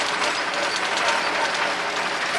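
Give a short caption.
Inside the cab of a moving MTZ-82 tractor: the four-cylinder diesel runs steadily under a loud, continuous rattle and clatter of the cab and drivetrain.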